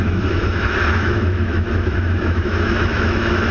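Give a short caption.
Steady, loud drone of a vehicle under way: a low engine rumble with wind rushing past.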